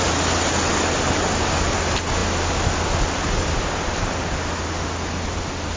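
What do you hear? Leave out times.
River water rushing over shallow rapids: a steady, even rush.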